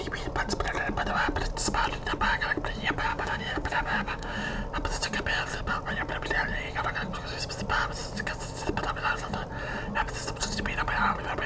Speech > Solo speech
VOXWhsp-Blue Snowball Microphone, MCU Whispering Nicholas Judy TDC
quiet, Blue-brand, male